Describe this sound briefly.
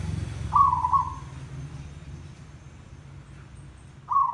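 Zebra dove calling.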